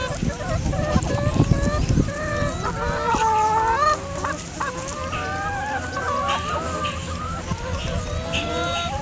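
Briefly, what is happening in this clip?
A flock of brown laying hens clucking and calling together, many overlapping voices.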